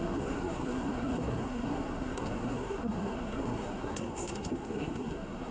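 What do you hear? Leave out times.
Steady car-cabin noise: a low rumble from the running car.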